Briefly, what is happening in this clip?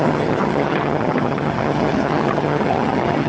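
Military rescue helicopter hovering low overhead while a rescuer is winched beneath it: a loud, steady noise of rotor and turbine engines.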